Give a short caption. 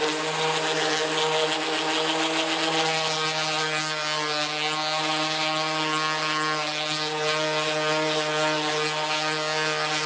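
Electric random orbital sander running steadily on a car's steel roof and hood panel: a constant motor hum with the hiss of the sanding disc on the metal as the paint is taken down to bare steel.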